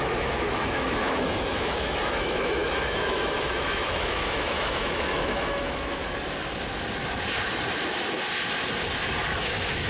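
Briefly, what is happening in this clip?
Airbus A340-600's four Rolls-Royce Trent 500 turbofans at takeoff power.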